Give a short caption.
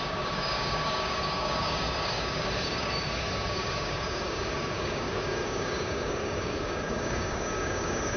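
Jet airliner engines running close by.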